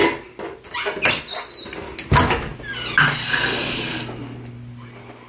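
A closet door being opened: several sharp clicks and knocks from the door and its latch, the loudest about three seconds in, followed by a short fading rush of noise.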